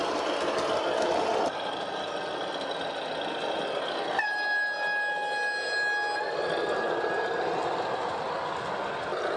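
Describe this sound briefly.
Gauge 1 model diesel locomotive and coaches running on the layout, with the running noise of wheels on the track.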